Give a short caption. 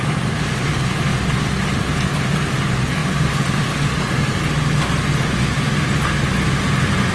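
Self-propelled GB 7150 green bean harvesters running steadily while picking. The engines give a low, even drone under a broad rush of working machinery.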